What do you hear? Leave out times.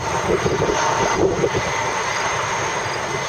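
Air Canada Boeing 767-300ER's jet engines running as the airliner rolls along the runway: a steady, dense roar with no distinct events.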